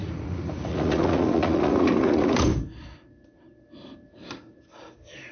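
A window being slid shut: a rising scrape over a steady low rumble from outside, ending in a sharp bang about two and a half seconds in. After the bang the outside rumble is cut off and only faint small sounds are left.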